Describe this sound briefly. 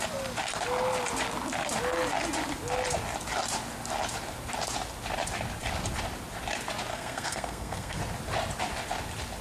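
Hoofbeats of a Tennessee walking horse walking on gravel, a steady run of clip-clops.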